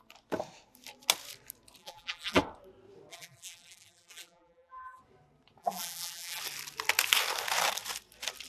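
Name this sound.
plastic wrap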